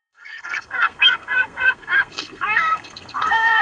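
Geese honking: a run of short, repeated honks about three a second, starting about half a second in, with a longer held note and more birds overlapping near the end, like a small flock calling.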